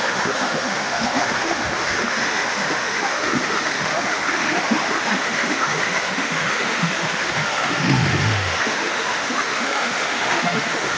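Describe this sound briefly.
Shallow mountain stream rushing steadily over rocks and small rapids.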